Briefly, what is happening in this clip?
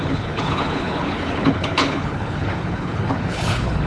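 Epson L805 printer running its power-on initialisation: a steady low mechanical hum.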